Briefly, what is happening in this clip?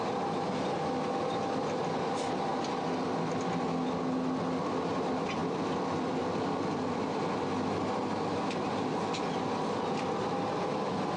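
Sécheron T9 electric locomotive running, heard from its cab: a steady rumble of wheels on the rails with a steady hum of motor tones.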